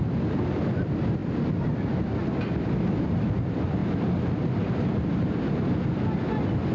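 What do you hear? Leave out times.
Steady low rushing of a ship's churning wake and engine, with wind buffeting the microphone.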